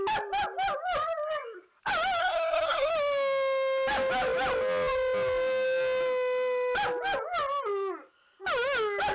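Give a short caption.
Weimaraner howling: several howls that slide down in pitch.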